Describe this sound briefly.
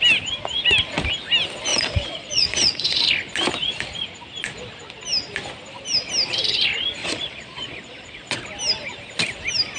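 Birds calling in scrubland: a steady run of quick, repeated chirps.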